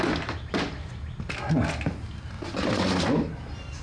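Coffee cans knocking against the rack's metal conduit rods as they are set in place: a few sharp knocks, two of them within the first second.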